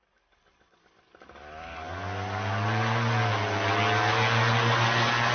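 Paramotor's Vittorazi Moster two-stroke engine and propeller running. The sound rises in from silence about a second in, then holds steady and loud.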